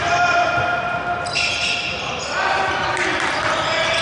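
Basketball game sounds echoing in a gym: a ball bouncing on the hardwood court with a few sharp knocks near the end, over spectators' voices.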